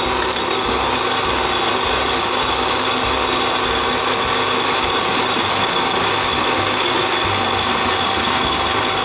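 Electric hand mixer running steadily, its beaters whipping egg white and powdered sugar into a glaze.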